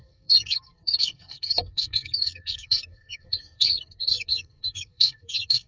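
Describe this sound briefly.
Common myna nestlings begging.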